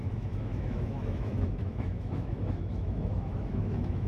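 Great Orme Tramway car, a cable-hauled tram, running downhill on its rails: a steady low rumble with scattered light knocks.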